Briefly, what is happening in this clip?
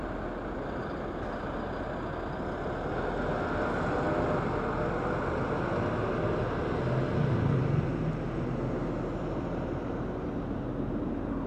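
City buses' diesel engines running and driving past, with road traffic noise.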